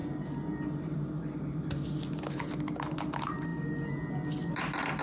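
Clicking and crinkling of a brand-new Weber seasoning shaker being opened by hand, its plastic cap and seal worked in a few short spells, loudest near the end, over a steady low hum.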